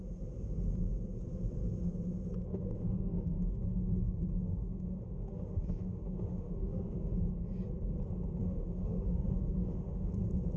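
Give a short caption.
Steady wind buffeting a bicycle-mounted microphone at road-cycling speed, with tyres hissing on a wet road.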